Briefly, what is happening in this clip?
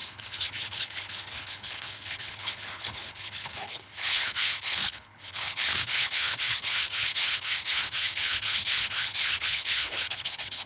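Five slow file strokes across the stainless steel fret ends at the edge of an ebony fretboard.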